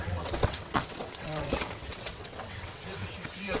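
Indistinct voices in a train carriage corridor, with a few sharp knocks and rustles from bags being carried, over a low rumble.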